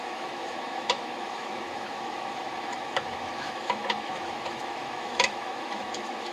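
A few light, sharp clicks of small metal parts being handled as gloved hands work on an aircraft carburetor and its airbox, scattered over a steady background hum.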